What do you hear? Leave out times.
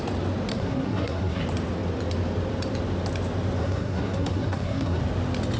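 Diesel engines of hydraulic excavators and dump trucks running steadily, with rocks clattering and clinking now and then as they are loaded.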